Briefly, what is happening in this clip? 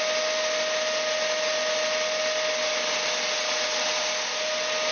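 Electric bench sander running steadily while a wooden tool handle is pressed against it and sanded to an octagonal shape, a constant motor hum under a rasping sanding noise.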